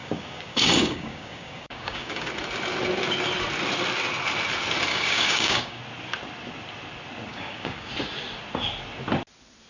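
A sharp click and then a louder knock of hard plastic as a hinged 3D-printed mold is handled. Then a steady mechanical whir that builds over about four seconds and stops suddenly.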